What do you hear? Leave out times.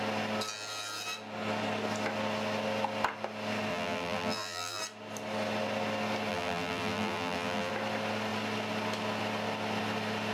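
Table saw running with a dado blade, cutting wood as a board is pushed through: a steady motor hum under the cutting noise, with several brief drops in level where the cut eases off.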